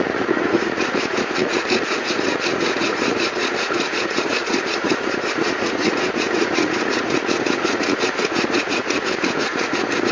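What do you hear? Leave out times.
Bow drill at work: a wooden spindle spun back and forth by a bow and grinding in the notch of a wooden hearth board, a steady rhythmic grinding that goes on throughout, as friction builds heat toward an ember.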